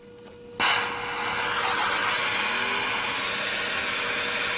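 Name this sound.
propane torch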